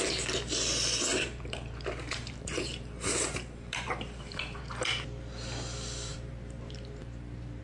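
Loud slurp of tteokbokki from chopsticks in the first second and a half, then close-up wet chewing and mouth sounds with sharp clicks, and a second, softer slurp about five and a half seconds in.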